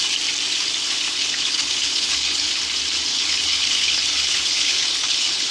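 Salmon fillets and raw shrimp frying in hot garlic oil in a pan: a steady sizzle with small crackles.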